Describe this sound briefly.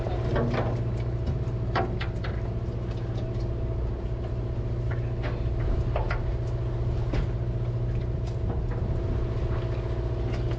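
Fishing boat's engine running with a steady drone, with scattered light clicks and knocks from tackle and gear on deck.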